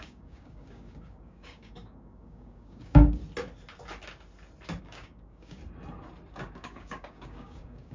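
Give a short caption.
Kitchen handling sounds: irregular knocks, clinks and rustles as a glass bowl, a packet and a clear blender cup are handled and set down on a stainless steel counter.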